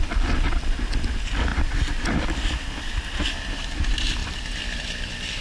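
Wind rumbling on the action-camera microphone, with scattered faint clicks and rustles as the camera is handled.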